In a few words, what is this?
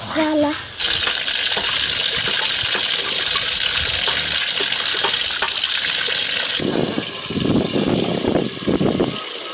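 water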